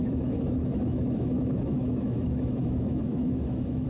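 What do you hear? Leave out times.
Steady cabin noise inside an Embraer ERJ-145 regional jet climbing after takeoff: its two rear-mounted Rolls-Royce AE 3007 turbofans and the rush of air past the fuselage, with a steady low hum.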